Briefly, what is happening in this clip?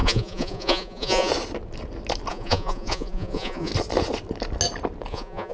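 Close-up eating sounds: biting and chewing crispy deep-fried pork knuckle, its crackling skin giving loud, irregular crunches between softer chewing.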